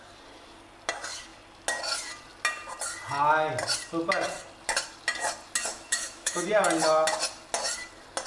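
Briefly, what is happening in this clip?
A steel spoon scraping and tapping inside an iron kadai as a fried spice mixture is scraped out into a clay pot, with many quick clinks and scrapes. Several of the scrapes squeak with a wavering pitch.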